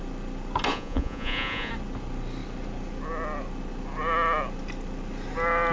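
Sheep bleating four times, each a short quavering call, with a sharp click about a second in.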